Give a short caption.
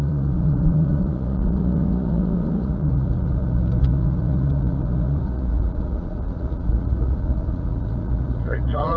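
BMW M240i's turbocharged inline-six heard from inside the cabin while driving the course.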